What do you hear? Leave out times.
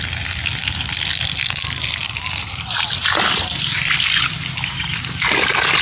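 Water jet from a hose fed by a homemade 12-volt pump built on a 775 DC motor, spraying and splattering onto dry soil. It is a steady hiss with a few louder swells.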